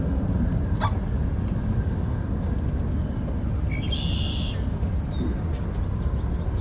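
A bird gives one short call about halfway through, over a steady low rumble.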